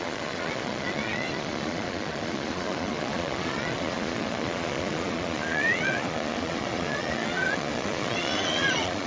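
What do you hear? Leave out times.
Sea surf breaking and washing up a sandy beach, a steady rush of water. A few short, high-pitched chirping cries sound faintly over it several times.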